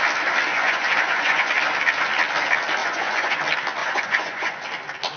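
Audience applauding, dense clapping that dies away near the end.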